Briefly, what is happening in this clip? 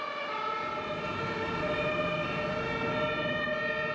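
A German fire truck's engine pulling away, its rumble and road noise rising.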